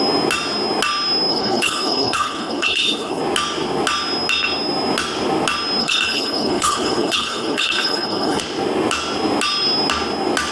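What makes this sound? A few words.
anvil hammering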